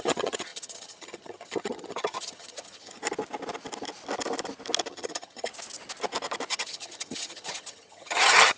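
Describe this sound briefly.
A flat wood chisel scraping cured polyurethane finish off the edge of a wooden tabletop in repeated, irregular strokes.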